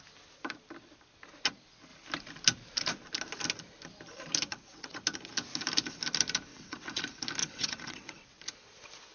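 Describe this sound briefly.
Chuck key turning the jaw screws of a 125 mm four-jaw independent lathe chuck as its jaws are put back in, giving a run of irregular metal clicks and ratcheting rattles.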